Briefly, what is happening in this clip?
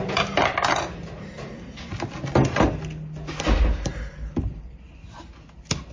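Metal pick scraping and prying at the old, worn-out rubber seal seated in a cast-iron pump flange, with sharp clicks and knocks of the tool on the iron and the countertop.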